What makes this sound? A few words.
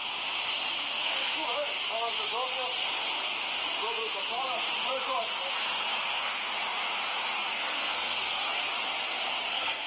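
pressure washer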